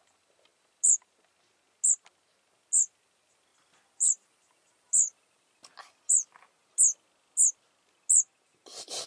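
Baby bird fallen from its nest calling with short, very high chirps, about one a second at first and coming faster in the second half. There is a brief rustling noise about nine seconds in.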